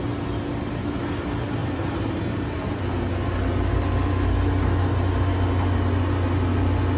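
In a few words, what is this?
machine hum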